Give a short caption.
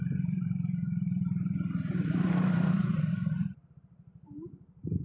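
A vehicle's engine running with a steady hum while travelling along a road.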